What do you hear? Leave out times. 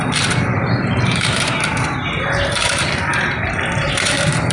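A kitchen knife cutting a bunch of fresh coriander held in the hand, giving faint, irregular crisp snicks as the blade goes through the stems.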